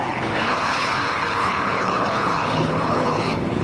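Lifted Chevy mud truck's engine running hard at high revs as it churns through a mud pit, its tires flinging mud and water in a steady loud rush. The sound briefly dips near the end.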